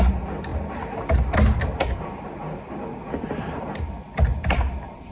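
Typing on a computer keyboard: irregular key clicks in short runs with pauses between.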